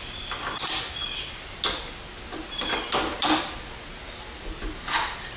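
Metal clinks and knocks as a small metal block is set in a milling-machine vise and the vise handle is worked to clamp it: about half a dozen sharp taps, each with a short metallic ring.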